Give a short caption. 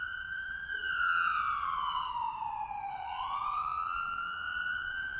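Ambulance siren wailing.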